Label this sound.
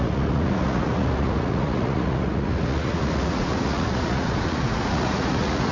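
surf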